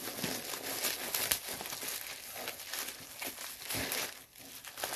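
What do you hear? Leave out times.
Plastic bubble wrap crinkling and rustling as it is handled and pulled open by hand, with irregular crackles and a few louder snaps.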